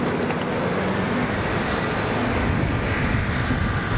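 Steady road traffic noise: a continuous rush of passing vehicles with a faint hum underneath.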